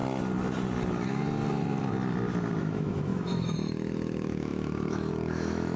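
Small 50cc single-cylinder pit bike engine running under way, its pitch rising and falling as the throttle is opened and eased off.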